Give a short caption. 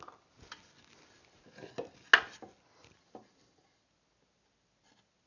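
Mahogany box parts being handled and their glued dovetail joints pushed together by hand.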